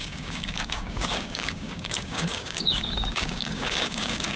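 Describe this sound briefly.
Handfuls of wet cob, a mix of sand, clay and straw, being pressed and slapped by gloved hands onto a woven hazel wattle wall: irregular squelches and crunches with scattered sharp slaps.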